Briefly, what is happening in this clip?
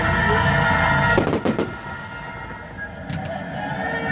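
Aerial fireworks shells bursting.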